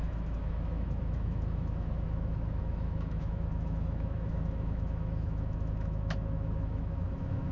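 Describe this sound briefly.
Volvo FH 540 truck's diesel engine running steadily under road noise at highway speed.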